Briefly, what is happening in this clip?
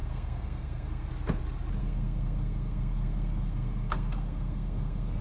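Diesel fuel being pumped through a high-flow pump nozzle into a pickup's tank.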